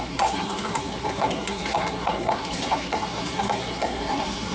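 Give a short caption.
Instant beef broth poured from a plastic measuring cup into a slow cooker full of beans.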